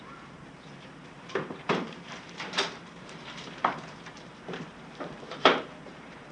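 Irregular knocks and clunks, about eight in all and loudest about five and a half seconds in, from a pair of glass balcony doors being handled as a man steps through them, over a faint steady hum.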